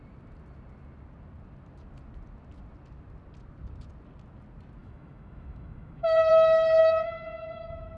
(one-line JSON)
{"title": "Trainyard sounds Klaipeda", "date": "2011-11-25 16:25:00", "description": "engine and horn blasts outside the Klaipeda train station", "latitude": "55.72", "longitude": "21.14", "altitude": "8", "timezone": "Europe/Vilnius"}